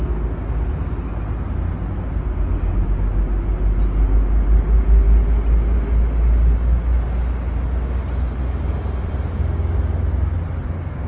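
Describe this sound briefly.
Dense road traffic of cars and heavy trucks on a multi-lane highway interchange, a steady wash of engine and tyre noise over a deep rumble.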